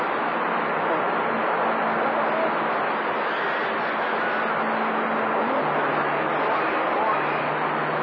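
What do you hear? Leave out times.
CB radio receiver on channel 28 (27.285 MHz) hissing with band noise between transmissions while receiving long-distance skip, a few faint steady carrier tones and weak, distant voices buried under the noise.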